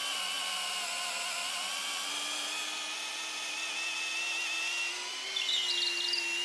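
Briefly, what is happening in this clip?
Hilti SFE 2-A12 12-volt cordless drill driver boring a 12 mm auger bit into a wooden beam. Two short bursts of the motor come first.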